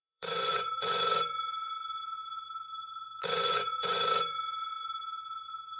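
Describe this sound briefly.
Telephone bell ringing in a double-ring pattern.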